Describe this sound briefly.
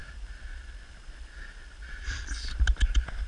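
A horse's hooves striking sandy dirt under a ridden horse, with wind rushing over the microphone.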